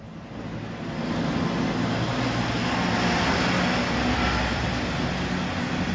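A steady machine hum with a wide hiss, growing louder over the first second or so and then holding steady.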